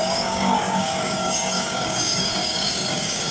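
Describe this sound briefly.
Bench grinder running with its polishing wheel grinding against an aluminium engine case pressed onto it by hand.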